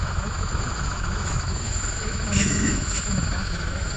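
Steady, high-pitched insect drone, typical of crickets or cicadas in roadside vegetation, over a low steady rumble.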